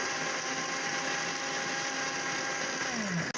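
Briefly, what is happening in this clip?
Electric countertop blender running steadily, puréeing a thick orange mixture.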